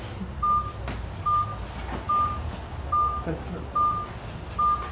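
Zoll X Series monitor/defibrillator giving a short beep at one pitch, evenly repeated a little more than once a second. It is the monitor's heart-rate (QRS) tone, sounding with each beat of the ECG it is reading.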